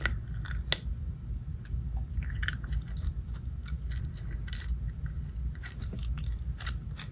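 Gum chewing close to the microphone: faint, irregular clicks and smacks, with one sharper click about a second in.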